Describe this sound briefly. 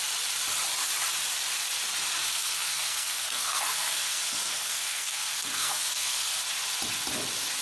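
Frogs frying in oil in a pan, sizzling steadily while being stirred, with a few sharp knocks of the spoon against the pan.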